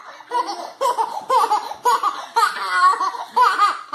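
A baby laughing in short, high-pitched giggling bursts, one after another.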